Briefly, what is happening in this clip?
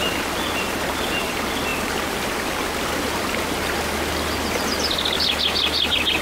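Rocky forest stream rushing steadily over boulders, with songbirds singing over it: scattered chirps and several quick trills.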